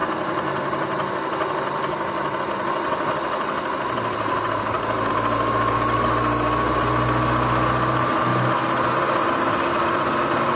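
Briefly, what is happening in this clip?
Sur-Ron X electric dirt bike running at speed.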